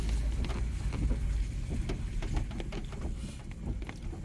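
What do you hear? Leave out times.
A vehicle driving on a wet road, heard from inside the cabin: a steady low rumble of engine and tyres, with irregular light knocks and ticks over it.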